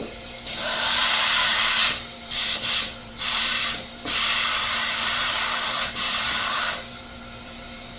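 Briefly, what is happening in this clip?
Airbrush with a homemade screen-covered nozzle cap spraying paint for a speckled granite effect, run at 60 psi.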